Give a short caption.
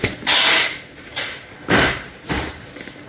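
Hands working the vinyl of an inflatable pool ring at its air valve: a few short rustling, hissing noises.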